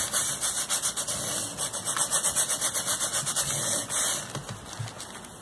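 Ultra-fine glitter being burnished by hand onto double-sided adhesive tape on a card: a faint, quick back-and-forth rubbing that eases off about four seconds in.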